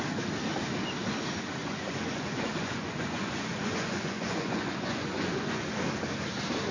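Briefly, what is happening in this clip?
A freight train's boxcars rolling past at close range, a steady noise of steel wheels on rail with clicks over the rail joints.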